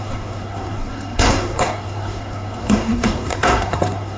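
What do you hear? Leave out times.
Scattered knocks and clicks of kitchen objects being handled and set down.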